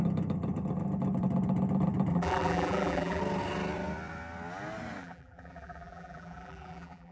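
Three-cylinder two-stroke snowmobile engine running at idle with a rapid, even pulse, then given a couple of short throttle blips that rise and fall in pitch.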